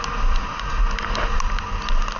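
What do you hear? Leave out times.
Refuse truck's diesel engine running, heard from inside the cab.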